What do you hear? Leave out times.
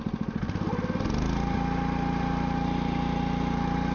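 Small petrol engine of a PermaGreen ride-on spreader-sprayer running steadily as the machine drives.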